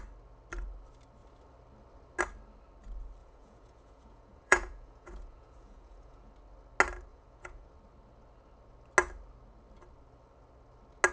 Sound effects > Objects / House appliances
OBJCont-Blue Snowball Microphone Aluminum Can, Pick Up, Put Down Nicholas Judy TDC
An aluminum can picking up and putting down.
aluminum, Blue-brand, foley, put-down